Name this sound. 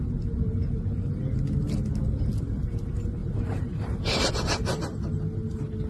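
plastic glove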